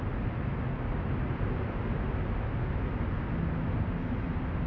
Mannesmannufer, Düsseldorf, Deutschland - Düsseldorf, KIT, exhibition hall, center
Inside the KIT exhibition hall in the center. The sound of the traffic underneath the long reverbing hall.
This recording is part of the intermedia sound art exhibition project - sonic states
soundmap nrw - sonic states, social ambiences, art places and topographic field recordings
22 November 2012, ~13:00